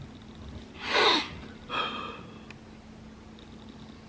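A man's distressed breathing with his hands over his face: a sharp, heavy breath about a second in, then a second shorter, shakier breath about a second later.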